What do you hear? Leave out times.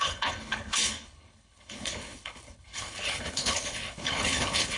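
Metal tools and hardware clinking as they are handled.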